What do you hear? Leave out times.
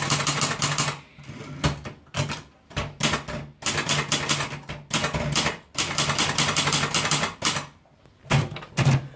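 Sperry Remington 10/50 portable typewriter being typed on: fast runs of key strikes clacking, broken by short pauses between runs.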